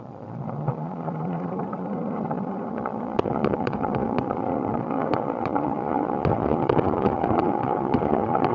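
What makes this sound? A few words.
bicycle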